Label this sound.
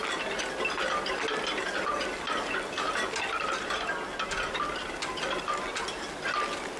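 chimes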